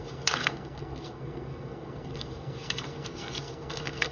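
Oracle cards from the Witches' Wisdom and Witches' Kitchen decks being flipped and laid down on their piles: light snaps and slides of card stock, the sharpest a double snap about half a second in. A faint steady hum lies underneath.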